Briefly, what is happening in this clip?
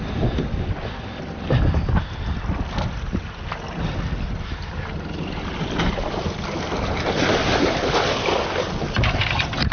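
Wind buffeting the microphone over water lapping at a small fishing boat's hull.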